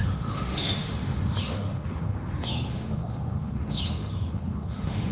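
A bird calling faintly in the background: four short falling chirps about a second apart, over a low steady hum.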